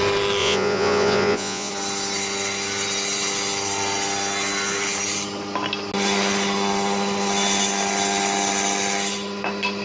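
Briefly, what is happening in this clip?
Bandsaw ripping a pine board along its length, a steady noisy cut.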